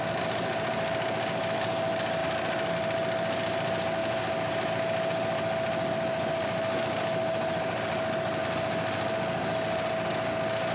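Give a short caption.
A fishing boat's engine running steadily while the boat is underway, with a constant whine above the engine's drone.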